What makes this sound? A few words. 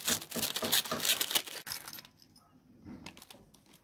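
plastic packet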